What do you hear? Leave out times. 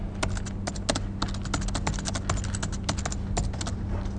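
Typing on a computer keyboard: irregular runs of quick keystroke clicks.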